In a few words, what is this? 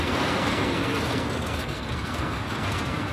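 bus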